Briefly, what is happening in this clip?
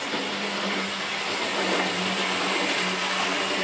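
00 gauge model locomotive running on the layout: a steady electric motor whirr with wheels rattling over the track and a few small clicks.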